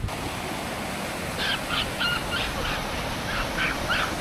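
Japanese macaques (snow monkeys) calling: a run of short, high, squeaky calls with bending pitch, several a second, starting about one and a half seconds in, over a steady rushing background.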